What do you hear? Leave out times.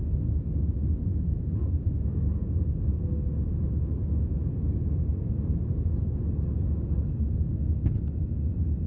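Heard inside the cabin, an Airbus A319 takes off: its jet engines run steadily at takeoff power under a heavy low rumble.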